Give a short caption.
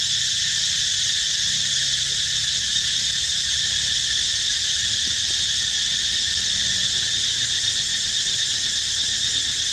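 Insect chorus: a steady, high-pitched drone that keeps on without a break.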